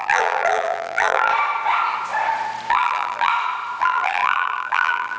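A dog barking over and over in a steady string, about two barks a second.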